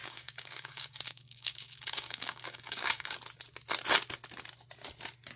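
Foil trading-card pack wrapper being torn open and crinkled by hand, a continuous crackling with sharper rips, stopping near the end as the cards come out.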